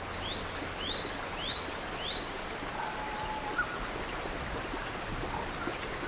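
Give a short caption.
A stream running over rocks, a steady rush of water.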